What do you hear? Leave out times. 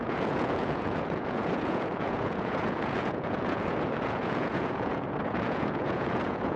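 Wind buffeting the camera's microphone: a loud, steady rushing noise.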